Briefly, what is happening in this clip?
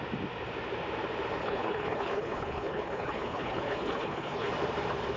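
Locomotive-hauled train passing through the station at speed, with rumbling wheel and rail noise.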